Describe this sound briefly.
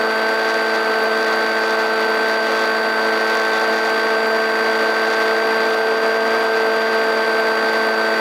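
Electric motor and propeller of an RC foam plane, heard from a camera on the airframe, running at a steady high-pitched whine in cruising flight over a constant hiss.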